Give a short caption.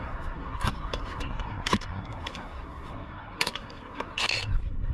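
Clamshell post hole digger being driven into the soil of a fence post hole, making many sharp, irregular chunks and scrapes of steel blades in dirt as the earth is loosened and lifted out.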